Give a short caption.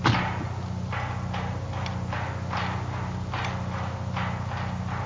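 A lineman climbing a vertical string of porcelain insulator discs, boots and hands knocking on the porcelain: two louder clanks with a ringing tail.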